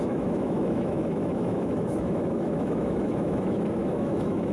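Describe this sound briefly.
Jet engines of an Airbus A320-family airliner at takeoff thrust, heard inside the cabin over the wing during the takeoff roll: a loud, steady engine noise.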